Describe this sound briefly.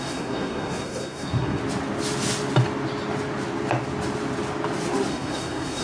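Stone pestle pounding chilies, garlic and seeds in a stone mortar to make a curry paste.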